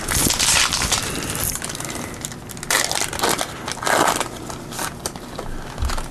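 Foil wrapper of a Topps Chrome baseball card pack crinkling and tearing as it is ripped open by hand, in irregular bursts with the sharpest crackle about four seconds in.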